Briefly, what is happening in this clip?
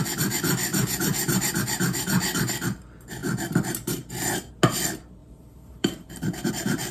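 Steel knife edge (Victorinox Grand Maitre santoku) being ground straight down on a 400-grit super vitrified diamond water stone, making rapid back-and-forth rasping strokes. This is a tip repair, taking the edge down to remove a bent tip.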